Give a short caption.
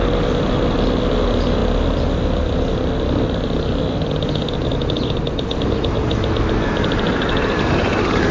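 Wind rumbling on the microphone of a moving bicycle.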